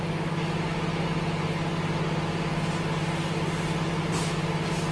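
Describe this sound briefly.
A dial-control microwave oven running with a steady hum.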